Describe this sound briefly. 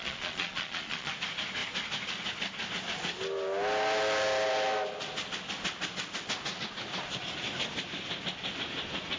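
Victorian Railways R class Hudson steam locomotives double-heading a passenger train past at speed, with steady exhaust and the clatter of wheels on rail.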